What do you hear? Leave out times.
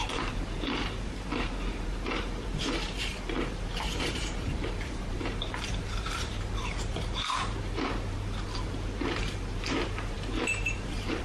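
Fried plantain chips being eaten by hand: scattered sharp crunches and clicks as chips are picked from glass bowls and bitten.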